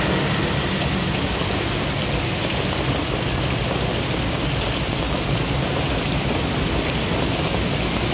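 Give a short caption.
Steady rain falling on a wet city street, with the swish of vehicle tyres passing on the soaked road.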